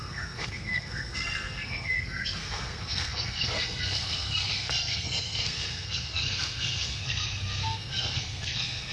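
Birds chirping, with many short, quick calls, over a steady low rumble.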